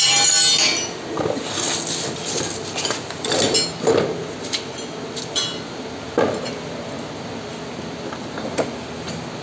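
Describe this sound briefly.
Scattered metallic clinks and knocks of steel seed-drill parts (spoked wheels, shaft and fittings) being handled and fitted.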